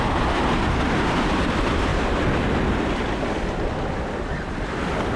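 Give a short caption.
Ocean surf washing and breaking against jetty rocks, a steady rushing wash, with wind buffeting the microphone.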